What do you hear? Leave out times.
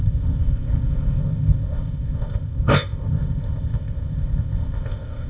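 Vehicle driving a dirt forest road: a steady low drone of engine and tyre rumble.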